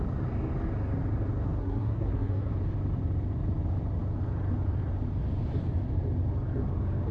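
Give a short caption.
Motorcycle engine running steadily on the move, with rushing wind noise over the microphone.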